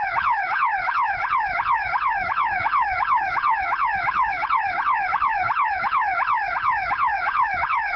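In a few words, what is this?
alarm siren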